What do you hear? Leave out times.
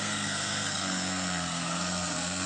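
Diesel engine of a modified farm pulling tractor running hard under full load as it drags a weight-transfer sled, with a high whine over the engine note.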